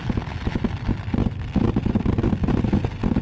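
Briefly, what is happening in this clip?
Kerala temple fireworks (vedikettu) going off in a dense, unbroken barrage.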